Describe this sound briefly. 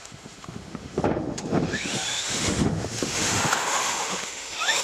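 Traxxas Slash 4x4 RC truck's brushless electric motor whining, rising and falling in pitch as the truck accelerates and slows, with hissy tyre noise on asphalt.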